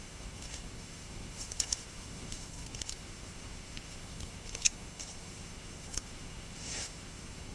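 Tasmanian devil chewing and working its jaws at something stuck in its teeth: irregular small clicks and smacks, over a steady hiss.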